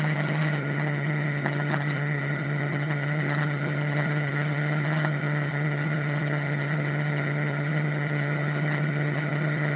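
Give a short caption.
Motorcycle engine droning at road speed, its pitch and loudness climbing slowly as it speeds up.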